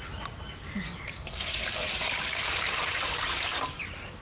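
Water poured from a plastic bowl into an aluminium bowl of seeds: a steady splashing pour lasting about two seconds, starting about one and a half seconds in.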